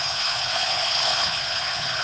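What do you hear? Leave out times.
A motorcycle on the move, heard from a camera mounted on the bike: engine and the rush of wind and road noise merge into a steady hiss that swells slightly now and then.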